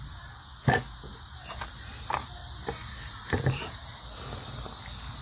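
Crickets chirping steadily in the background. A sharp knock about half a second in, and a few lighter knocks a little later, as a boxed firework cake is handled and set down on a wooden board.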